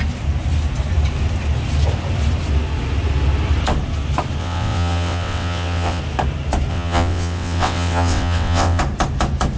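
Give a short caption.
Meat cleaver chopping crispy roast pork belly on a thick round wooden chopping block.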